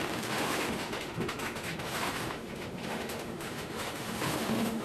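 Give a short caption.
Plastic ravioli packets rustling and crinkling as ravioli are pulled out and set down by hand on shredded cheese in a glass baking dish, in uneven bursts with small taps and clicks.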